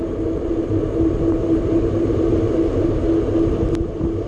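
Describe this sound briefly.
Wind rumbling on the microphone and the rolling noise of a mountain bike in motion.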